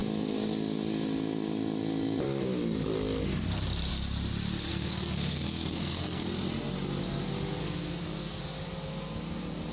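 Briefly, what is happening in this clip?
Vehicle engines passing close on a road, a motorcycle among them.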